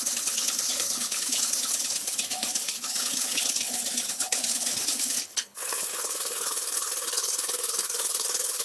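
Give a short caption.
A wire whisk beating a thin liquid mix of water, oil, egg whites and sugar in a glass bowl.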